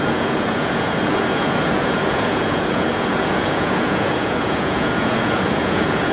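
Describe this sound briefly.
3200 mm copy-paper-making machine running: a loud, steady mechanical noise with several constant high-pitched whines over it.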